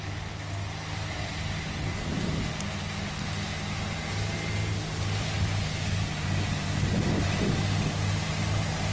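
Diesel locomotive of an approaching freight train running with a steady, low, slightly pulsing drone that grows slowly louder as it nears.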